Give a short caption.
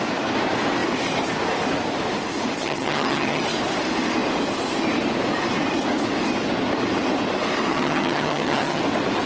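Intermodal freight train of trailers on flatcars passing close by: steady, loud steel-wheel-on-rail running noise from the rolling cars.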